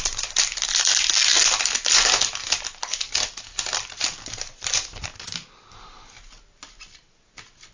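Crinkling and rustling of plastic card packaging being handled, busiest in the first half, then a few faint clicks of handling.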